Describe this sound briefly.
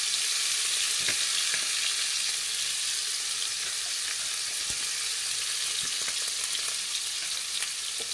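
Ground spice paste sizzling in hot oil in a frying pan, a steady hiss that eases slowly.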